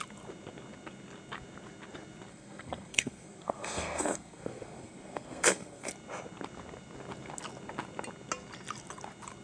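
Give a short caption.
Close-up eating sounds: chewing and slurping saucy hakka noodles, with scattered sharp clicks of a metal fork on the plate and at the mouth.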